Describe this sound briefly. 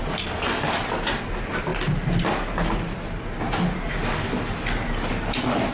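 Close-miked eating and handling sounds: many small crisp crackles and light knocks as crunchy fried chicken is chewed and cardboard food boxes are moved about on a glass table.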